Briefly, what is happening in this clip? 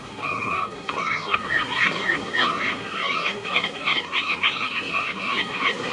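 A flock of birds calling over steady sea surf.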